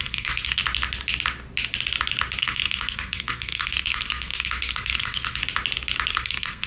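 Fast, continuous typing on a Mode Envoy 65% custom mechanical keyboard built with a carbon fiber plate, lubed Gateron Speed Silver linear switches and PBT keycaps: a rapid run of keystrokes, with a brief pause about one and a half seconds in.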